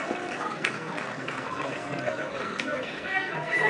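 Many overlapping voices of people at a football match, talking and calling out at once, with no single clear speaker. A few sharp clicks come through, and the voices grow louder near the end.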